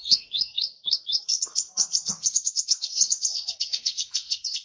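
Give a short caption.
Sunbird singing.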